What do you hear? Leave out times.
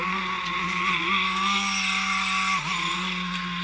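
Concrete pump and poker vibrators running as concrete is placed: a constant low machine hum under a higher whine that wavers, with a hiss of working concrete.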